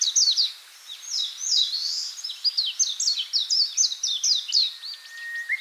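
Birds chirping: a rapid, continuous run of short, high chirps that sweep downward, easing off briefly about a second in, with one held whistled note near the end.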